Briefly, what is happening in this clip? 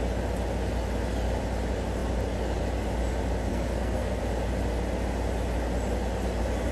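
A swarm of flies buzzing steadily while they feed on chicken bones.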